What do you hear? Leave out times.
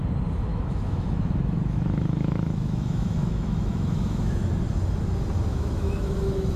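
Motorcycle ride in slow, dense city traffic: the engines of the rider's bike and the surrounding motorcycles and trucks make a steady low rumble.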